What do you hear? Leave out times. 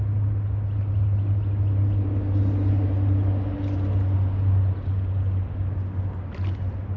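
Bass boat's bow-mounted electric trolling motor running with a steady low hum.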